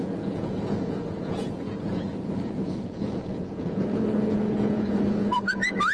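Steady engine drone and road noise inside the cab of a heavy vehicle on a highway, the engine hum growing a little stronger about three and a half seconds in. Near the end comes a quick run of high chirping whistles, some rising, with a few clicks.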